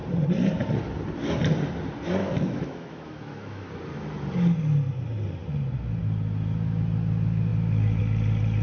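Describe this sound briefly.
Porsche Panamera Turbo S E-Hybrid's 4.0-litre twin-turbo V8 free-revving in neutral through a Techart exhaust with catless downpipes: repeated blips rising and falling in pitch, with sharp cracks between the revs.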